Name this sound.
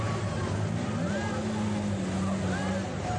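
engine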